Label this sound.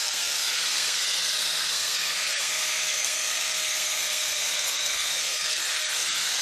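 angle grinder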